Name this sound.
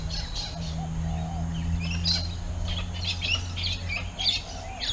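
bird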